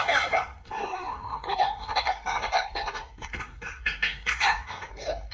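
A young child laughing hard in repeated high-pitched peals, some sliding down in pitch.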